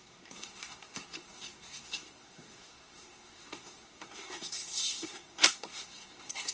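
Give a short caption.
Scattered small clicks, taps and scrapes of hands working parts and wiring at the hub motor of an electric unicycle.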